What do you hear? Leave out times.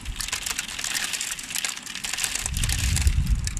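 Hail and rain pelting a flat outdoor surface, a dense, steady crackling patter.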